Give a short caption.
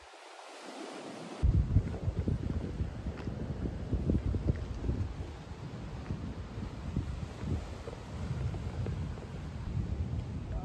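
Wind buffeting the microphone in gusts over the wash of lake water against shoreline rocks.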